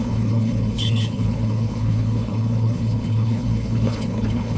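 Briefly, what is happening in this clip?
Diesel engines of a JCB 3DX backhoe loader and a farm tractor running steadily, a deep even hum as the backhoe works.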